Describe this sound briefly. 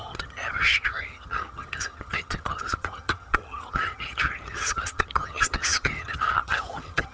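A person whispering continuously, the words unclear, with frequent small clicks throughout.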